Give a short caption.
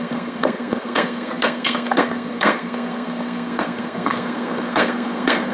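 Stiff pages of a toy book on a baby's plastic activity saucer clacking as a baby flips them back and forth. There are about fifteen sharp, irregular clicks and clacks.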